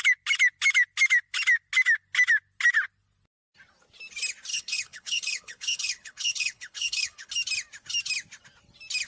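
Grey francolins calling: a run of about nine loud, sharp, evenly spaced calls, some two and a half a second, then after a brief pause a faster and softer run of calls, with a couple of single calls near the end.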